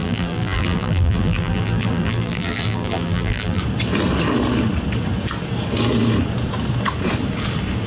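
Close-miked eating: wet chewing and lip-smacking clicks throughout, with two longer slurping sounds about three and a half and five and a half seconds in.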